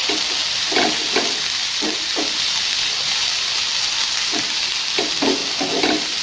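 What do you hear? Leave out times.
Chopped onion sizzling steadily in oil in a frying pan, stirred with a wooden spatula that scrapes and taps against the pan in irregular strokes.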